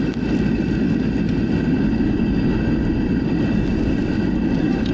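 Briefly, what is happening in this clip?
A steady low mechanical drone, like a motor running.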